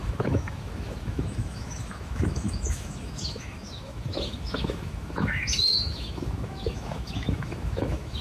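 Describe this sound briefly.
Labrador puppies playing on a wooden pallet: scattered light knocks and scuffs of paws on the boards.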